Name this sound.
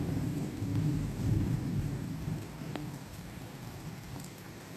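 thunderstorm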